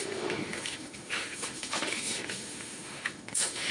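Scored card being folded and creased by hand: soft rubbing and rustling of paper with a few light taps, and a short sharper rustle about three and a half seconds in.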